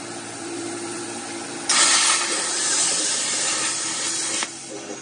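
A CNC plasma cutter's torch fires about two seconds in, a loud, even hiss as the arc cuts through the metal sheet, and cuts off sharply nearly three seconds later. A steady hum runs under it.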